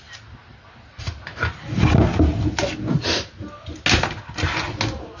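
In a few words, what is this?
handling noise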